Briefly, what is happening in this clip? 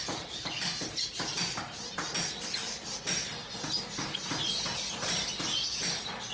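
Sprouted seed soft food being stirred and turned in a bowl: a continuous rustling and scraping with many small clicks. Small cage birds chirp over it throughout.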